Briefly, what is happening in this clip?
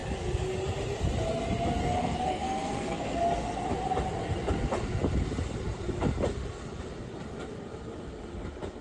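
Series 313 3000-subseries electric train pulling away and accelerating. Its Toshiba IGBT VVVF inverter whine climbs steadily in pitch over a low rumble of wheels on rail with a few clicks. The sound fades as the train draws off.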